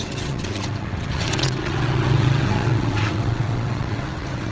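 A motor vehicle's engine drones low and steady, growing louder toward the middle and easing off again, as it passes. Short crackles of newspaper being handled come near the start and about one and a half seconds in.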